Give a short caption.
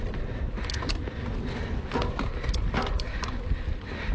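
Mountain bike ridden over a dirt trail, with wind rumbling on the camera microphone over the tyre noise.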